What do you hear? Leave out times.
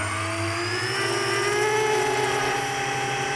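Brushless motors and three-blade 10-inch props of an FPV quadcopter (iFlight XING 2814 motors) whining in flight.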